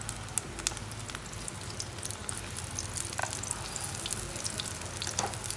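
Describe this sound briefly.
Food frying in hot oil in a pan: a steady sizzle with frequent small crackling pops.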